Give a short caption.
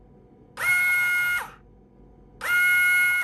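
A new, not-yet-run-in JK Hawk 7 FK-type slot car motor spun up at 12 volts on a motor analyser during an acceleration test.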